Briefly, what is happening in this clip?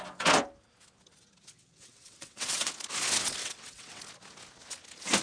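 Scrap being picked up and handled by hand for loading.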